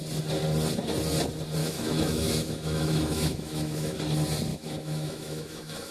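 Small boat's outboard motor running under way, with wind and splashing water over it; the motor's note drops away near the end.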